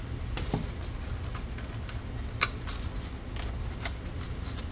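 A few sparse, sharp clicks and light knocks from screwdrivers being set down and the multimeter's plastic case being handled on a wooden workbench, over a low steady hum.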